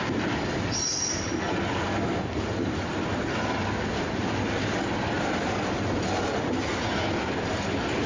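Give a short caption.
Coal hopper cars of a slow freight train rolling past close by, their wheels rumbling and clattering steadily on the rails, with a few brief high wheel squeals.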